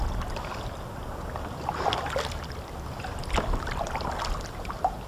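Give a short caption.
Water lapping and splashing softly against a plastic kayak hull as the kayak moves, over a low steady rumble, with a few light knocks and clicks.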